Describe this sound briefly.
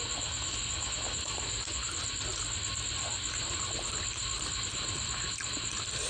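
Hand-eating sounds: fingers squishing curry-soaked rice and fish, and chewing, heard as scattered short clicks and soft wet noises. A steady high-pitched insect chirring runs underneath.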